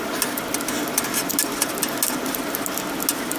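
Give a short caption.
Soldering iron tip being rubbed and tapped in a metal wire-wool tip cleaner: faint, irregular clicks and light scraping, the tip being cleaned of old solder.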